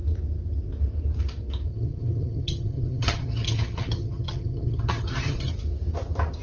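A frosted plastic divider sheet being handled and fitted onto the metal rings of an A6 six-ring binder: soft plastic rustles and a few light clicks, scattered and mostly in the second half, over a steady low hum.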